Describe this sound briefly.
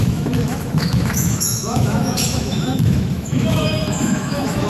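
Basketball game in a large, echoing gym: the ball bouncing on the wooden court among many short knocks, under a steady mix of indistinct voices from players and spectators.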